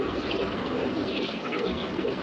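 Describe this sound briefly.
Light, irregular splashing and sloshing of water at a reed-lined bank.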